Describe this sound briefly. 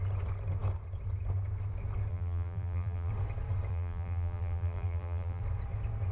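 Off-road vehicle driving up a gravel dirt road, heard from inside the cabin: engine and tyres make a steady low rumble.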